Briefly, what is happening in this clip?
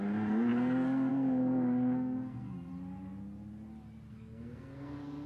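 Opel Astra race car's engine revving hard, its pitch climbing and dropping over and over as it accelerates and lifts between the tyre-stack corners.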